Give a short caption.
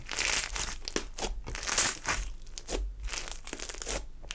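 Glossy slime packed with foam beads being stretched, folded and squeezed by hand, giving dense, irregular crackling clicks and pops in bursts, with a low rumble of hand pressure underneath.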